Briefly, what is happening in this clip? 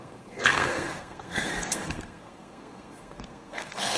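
Handling noise: a few separate rustles and knocks.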